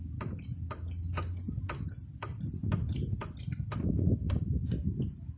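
Ratchet wrench clicking in a quick, even run of about four clicks a second as bolts are worked loose to take off the starter motor, over a low rumble.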